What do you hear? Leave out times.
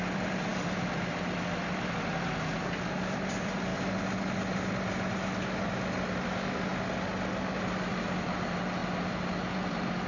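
Articulated lorry's diesel engine running to drive its Palfinger loader crane's hydraulics during a lift, a steady hum whose pitch steps up and down a little.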